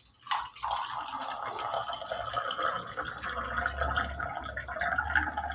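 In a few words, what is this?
water pouring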